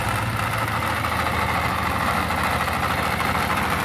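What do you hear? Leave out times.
Diesel engine of a generator set running steadily at constant speed just after starting, exhaust fitted with a silencer; its sound is fairly smooth and not noisy.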